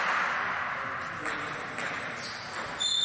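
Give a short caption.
Table tennis hall ambience between rallies.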